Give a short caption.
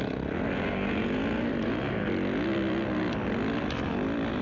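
Motocross dirt bike engine running hard under race load, heard from on board, its pitch rising and falling as the throttle opens and closes and the rider shifts.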